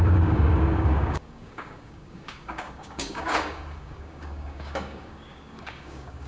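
Low engine rumble from an idling delivery truck, cut off abruptly about one and a half seconds in. Then an apartment door is opened, with a few handle and latch clicks and knocks, the loudest about three and a half seconds in.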